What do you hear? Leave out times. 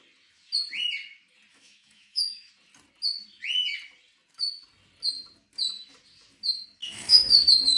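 Caged goldfinch × canary hybrid calling.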